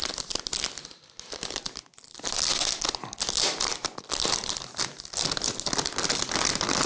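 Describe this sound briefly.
Foil trading-card pack being torn open and its wrapper crinkled.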